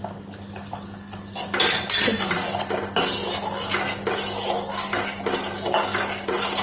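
Steel ladle stirring thick kheer in a stainless steel pot, scraping and clinking against the pot's sides and bottom as freshly added sugar is stirred in. The stirring starts about two seconds in with a sharp clink, then runs on in repeated short strokes.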